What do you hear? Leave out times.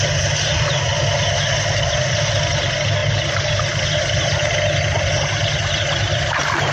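Steady rural outdoor background: a low, even hum under a wash of insect and bird sounds.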